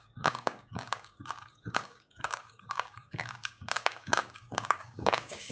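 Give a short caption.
A person chewing raw, uncooked rice grains close to the microphone.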